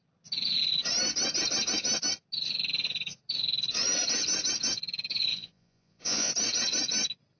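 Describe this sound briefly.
Female prinia calling for a male, as used as a bird-trapping lure call.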